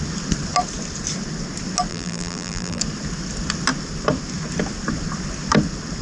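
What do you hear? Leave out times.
Irregular splashes and knocks in shallow floodwater, about a dozen over the stretch, as debris is worked out of a clogged roadside drain. A steady faint hiss lies beneath them.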